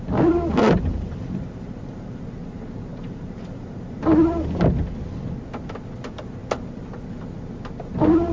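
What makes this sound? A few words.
windshield wiper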